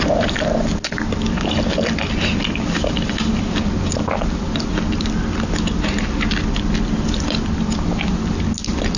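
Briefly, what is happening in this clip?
Close-miked biting and chewing of fresh pink and white strawberries: wet, juicy mouth sounds with many sharp clicks and smacks as the fruit is bitten and chewed.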